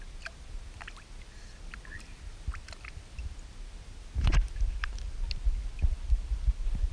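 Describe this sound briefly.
Scattered light knocks and low thumps of a canoe and gear on the water.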